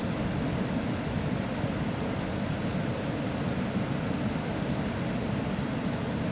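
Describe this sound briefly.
Muddy flash-flood water rushing past in spate, a steady dense noise deepest in the low range.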